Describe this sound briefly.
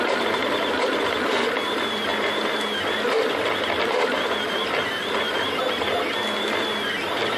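Picaso 3D Builder FDM printer printing: its stepper motors whine in quick, shifting tones as the print head moves, at times with a high tone that wavers up and down. A few sharp clicks stand out.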